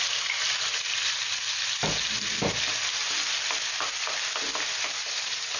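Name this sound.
frying onions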